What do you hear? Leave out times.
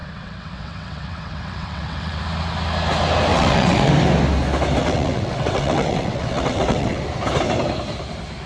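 Diesel-hauled regional train of red double-deck coaches approaching and passing.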